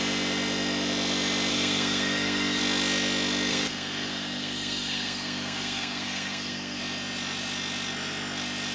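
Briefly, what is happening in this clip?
Bench polisher motor running at full speed with a steady hum, and a hiss of the copper radiator piece being buffed against its spinning wheel.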